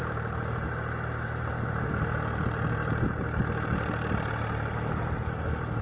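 Sonalika DI 745 III Sikander tractor's diesel engine running steadily as it pulls an implement through a flooded field.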